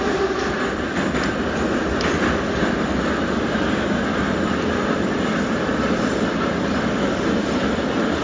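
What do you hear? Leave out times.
Metro train running through a tunnel, heard from inside the car: a steady rumble of wheels on rail with a motor whine and faint clicking from the track.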